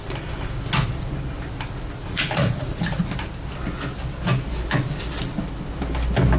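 Scattered light clicks and taps, one every second or so, from hands handling and pressing the RealSense module against the Typhoon H drone's housing to fit it in place.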